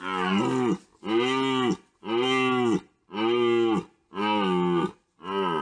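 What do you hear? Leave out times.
Red deer stag roaring in the rut.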